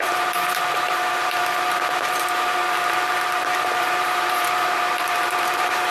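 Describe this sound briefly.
A chef's knife slicing through a slab of smoked bacon, the blade knocking on a plastic cutting board in sharp, irregular clicks.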